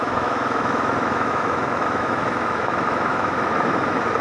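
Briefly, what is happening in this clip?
Kawasaki KLR650's single-cylinder four-stroke engine running steadily, with a thin, steady high whine alongside.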